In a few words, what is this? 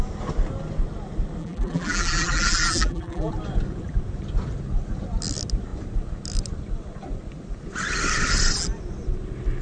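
fishing reel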